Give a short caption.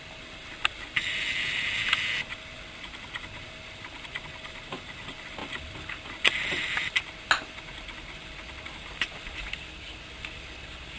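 Puppies playing: scattered sharp clicks and scuffling.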